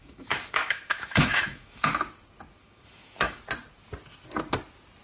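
Steel parts of a lathe headstock spindle (gears, spacers, bearings) being handled and knocked together: about eight sharp metallic clinks and knocks at irregular intervals, with a short pause about halfway through.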